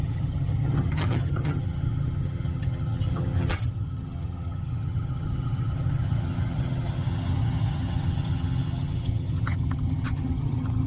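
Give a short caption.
Sany SY55C mini excavator's diesel engine running steadily while the machine digs mud, with a few sharp knocks scattered through.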